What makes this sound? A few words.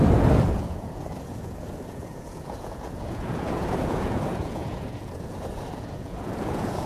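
wind, skis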